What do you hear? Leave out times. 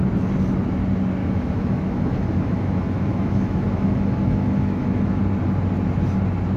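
A car's engine and tyre noise heard from inside the moving car: a steady low hum over road rumble.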